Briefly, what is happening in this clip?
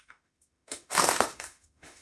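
Crunching and rustling of debris, in a few bursts.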